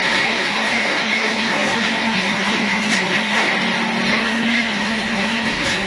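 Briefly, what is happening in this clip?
Band sawmill machinery running steadily with a constant hum and whine, not cutting. Scattered short scrapes come from sawdust being brushed and scraped off the carriage and floor.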